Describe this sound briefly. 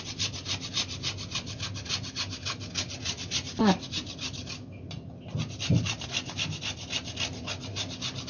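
A bar of chocolate grated on a handheld flat metal grater in rapid back-and-forth scraping strokes.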